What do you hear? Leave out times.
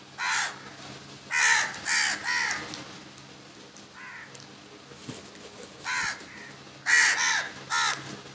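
A flock of house crows cawing.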